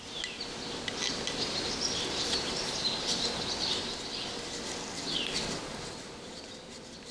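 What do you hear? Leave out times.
Birds chirping faintly in short, scattered calls.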